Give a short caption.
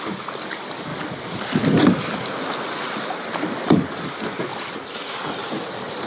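Kayak being paddled on open water.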